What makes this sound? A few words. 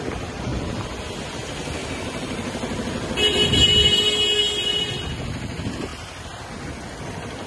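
vehicle horn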